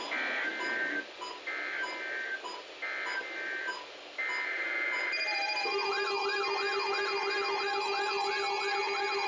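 Three short bursts of EAS SAME header data tones, followed about five seconds in by a bank of NOAA weather-alert radios all setting off their alarms at once. The alarms make a loud warbling, siren-like sound that cycles about twice a second over a steady low tone.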